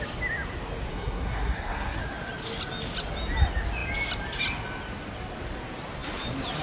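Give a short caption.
Songbirds chirping and singing throughout.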